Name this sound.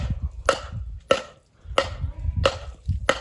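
cup on ice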